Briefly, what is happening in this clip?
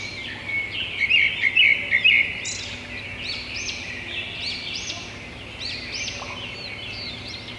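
Small birds chirping rapidly and continuously.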